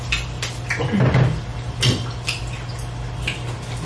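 Close-up eating sounds: wet mouth clicks and smacking while chewing seafood, with a louder knock about a second in and another about two seconds in. A faint steady hum runs underneath.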